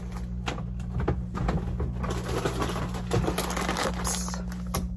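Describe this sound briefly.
A potato chip bag and a plastic-wrapped sleeve of crackers crinkling and rustling as they are picked up and handled, with small knocks from handling.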